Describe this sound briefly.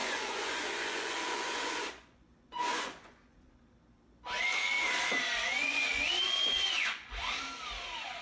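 Electric motors of a hobby robot whining as it drives and works its lifting arm. The sound comes in stop-start bursts with short pauses, its pitch rising and falling as the motors speed up and slow down, with a steady high tone under it while they run.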